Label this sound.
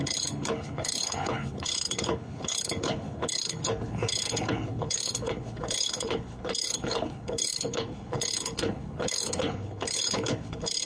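ratchet wrench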